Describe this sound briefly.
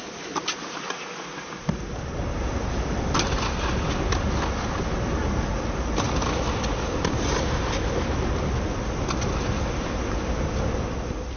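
Tennis rally on a clay court inside an air-supported dome: sharp racket strikes and ball bounces at irregular intervals over a steady hiss.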